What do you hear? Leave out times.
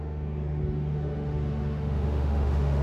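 A motor vehicle's engine humming on a highway, growing steadily louder as it approaches.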